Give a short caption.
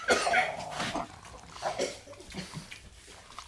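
Men's non-speech vocal noises while eating.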